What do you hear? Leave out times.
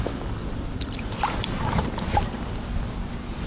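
Creek water sloshing and splashing.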